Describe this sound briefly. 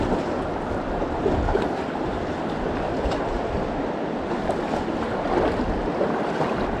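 Virgin River water rushing steadily over rocks in the Narrows, a constant splashing hiss.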